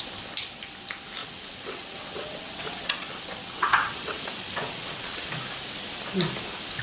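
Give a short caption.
Squid tentacles sizzling on an electric tabletop grill plate.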